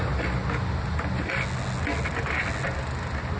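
Handling noise from a handheld phone being moved around, a steady low rumble, with two brief sharp clicks about one and a half and two seconds in.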